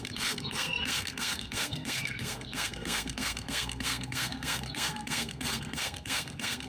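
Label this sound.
spray bottle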